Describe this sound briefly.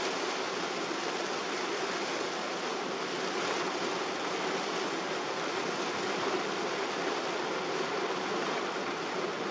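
Torrential rain beating on a car and tyres hissing through flooded road spray, heard from inside the moving car as a steady rushing noise.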